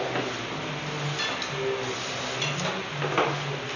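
A few light clicks and knocks of objects being handled on a table, over a faint steady room background.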